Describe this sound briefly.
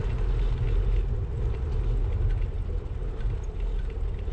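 Riding noise from a bicycle rolling over block paving: a steady low rumble of tyres and wind on the microphone.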